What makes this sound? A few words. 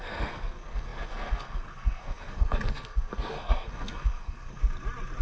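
boat engine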